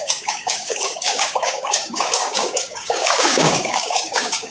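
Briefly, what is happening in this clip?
A swimmer's kicking feet and paddling arms splashing in a shallow, flowing river: a run of irregular splashes and sloshing.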